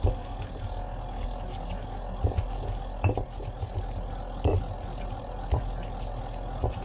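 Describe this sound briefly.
Stone pestle knocking and grinding against a volcanic-stone molcajete, crushing roasted serrano chiles, onion and garlic into salsa.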